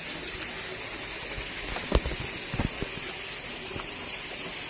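Steady rushing of a small river, with a few sharp knocks about two seconds in.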